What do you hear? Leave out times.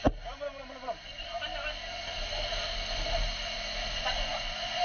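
An engine running steadily under the voices of a crowd of people.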